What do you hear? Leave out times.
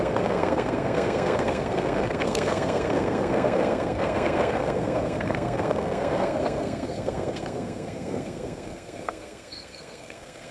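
A mountain bike being ridden: steady rushing noise from the tyres and the air moving past.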